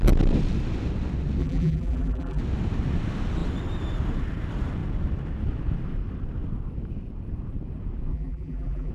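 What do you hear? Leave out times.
Airflow buffeting the microphone of a pole-mounted action camera in tandem paragliding flight: a loud, gusty low rumble.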